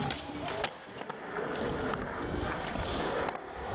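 Skateboard rolling on skatepark ramps, with several sharp clacks of the board popping and landing, the loudest just under a second in.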